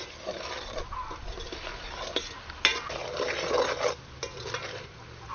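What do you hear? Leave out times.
A metal ladle stirs red curry paste frying in oil in an aluminium pot, scraping and clinking against the pot while the paste sizzles.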